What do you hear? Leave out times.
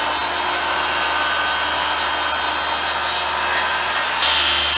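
Corded circular saw ripping a long pine board lengthwise, its motor running steadily under load.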